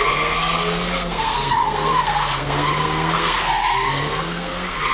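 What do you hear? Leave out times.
A car drifting in circles on wet tarmac.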